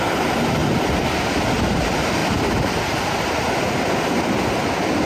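Ocean surf breaking on a sandy beach: a steady rush of noise with some wind on the microphone.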